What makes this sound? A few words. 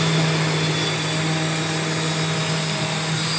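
power tool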